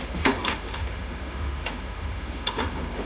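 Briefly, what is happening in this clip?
Pencil on paper as someone draws at a table: irregular light ticks and taps.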